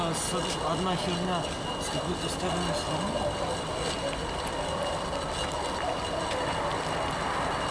вулиця Торецька, Костянтинівка, Донецька область, Украина - Шум проводов и мат на вечерней улице
Пустая дорога, руины и пустыри. Гудят провода и голоса идущих с работы людей. Оживленный разговор и мат.